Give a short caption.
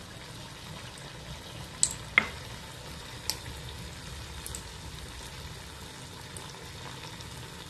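Cornflour-coated stuffed potatoes deep-frying in hot oil in a kadhai, a steady sizzle.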